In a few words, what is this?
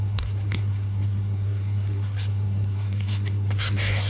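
watch handling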